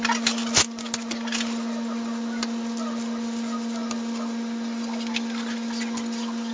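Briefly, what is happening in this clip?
Light clicks, taps and rustling of hands working balsa wing parts, tape and paper on a building board, over a steady electrical hum.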